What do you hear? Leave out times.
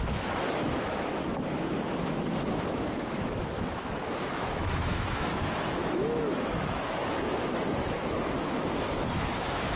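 Whitewater rapids rushing and splashing around a kayak running through them, heard up close from the boat, with paddle strokes in the water and wind noise on the microphone.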